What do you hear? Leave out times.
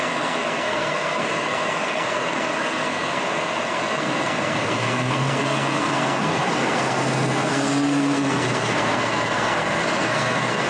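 Fire engine running steadily at idle in the station bay.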